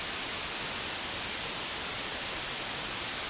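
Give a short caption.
Loud, steady static hiss with no changes, strongest in the high treble.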